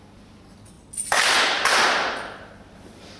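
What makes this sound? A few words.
handclaps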